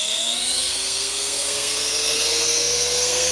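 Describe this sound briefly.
Align T-REX 500 electric RC helicopter spooling up.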